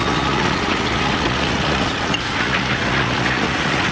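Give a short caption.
Small diesel locomotive on a 15-inch gauge railway, its engine running at a steady note as it hauls passenger coaches past, with some rail noise from the wheels.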